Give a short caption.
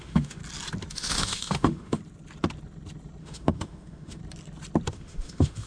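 Irregular clicks and knocks.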